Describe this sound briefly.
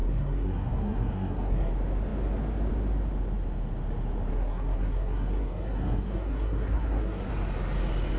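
Street traffic at a city intersection: a city bus and cars moving through, with steady engine hum and tyre noise.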